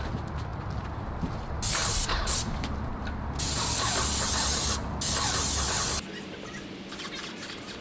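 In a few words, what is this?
paint sprayer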